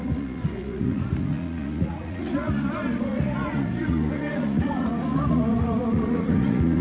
Washington Park, South Doctor Martin Luther King Junior Drive, Chicago, IL, USA - bud biliken picnics